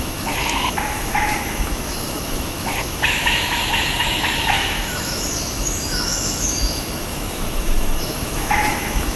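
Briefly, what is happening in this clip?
Forest ambience: birds calling over a steady, high insect drone.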